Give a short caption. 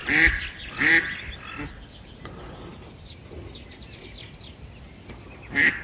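Live decoy hen duck quacking to call drakes.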